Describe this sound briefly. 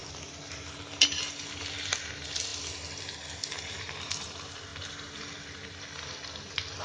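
Rice-flour onion-cucumber vada frying in hot oil in a kadhai: a faint, steady sizzle, broken by a few sharp clicks.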